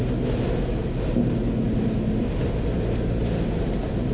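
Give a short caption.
Kenworth W900 semi truck's diesel engine running steadily at highway cruising speed, a constant low drone with road noise, heard from inside the cab.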